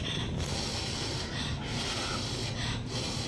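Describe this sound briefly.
A person blowing on hot food to cool it: short puffs of breath.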